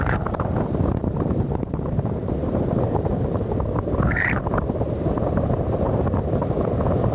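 Wind buffeting the microphone in flight, a steady rush with scattered light clicks. Two brief rising squeaks, one about halfway through and one near the end.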